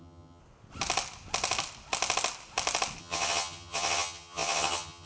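Classic Army MP5A2 airsoft electric gun firing on full auto in short bursts, each a rapid buzz of shots. It starts about half a second in, with some eight bursts at roughly two a second.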